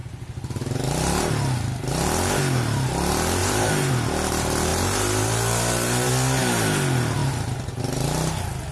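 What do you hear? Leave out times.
Honda Astrea Grand's small four-stroke single-cylinder engine being revved by hand on the stand after a morning start, its pitch rising and falling in a string of throttle blips.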